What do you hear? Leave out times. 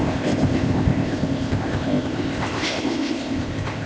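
CSX double-stack intermodal freight train passing close by: the steady loud rumble and rattle of loaded container well cars rolling on the rails, with wheel clacks over rail joints.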